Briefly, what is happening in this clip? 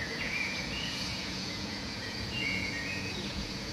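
Outdoor ambience of a steady background hiss.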